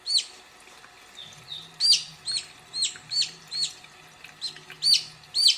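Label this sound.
chick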